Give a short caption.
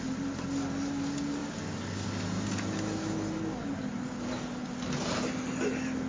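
Alexander Dennis Enviro200 bus's diesel engine heard from inside the passenger saloon, humming steadily at a high idle while the bus creeps in traffic, its note stepping up and down a couple of times.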